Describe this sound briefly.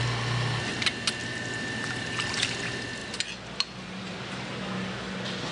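Fish knife tapping, clicking and scraping against a wooden cutting board as a milkfish is filleted, with a few sharp metal clinks.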